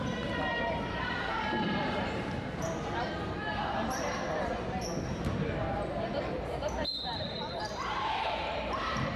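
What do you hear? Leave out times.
Spectators talking and calling out in a large gym, with a basketball bouncing on the hardwood court.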